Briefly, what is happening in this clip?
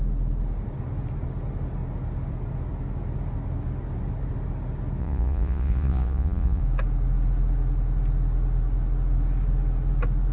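The 2014 Range Rover Sport's supercharged V8 idling, heard as a steady low hum inside the cabin.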